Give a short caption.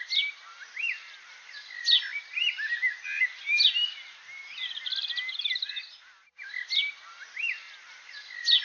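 Songbirds chirping and whistling in a busy chorus.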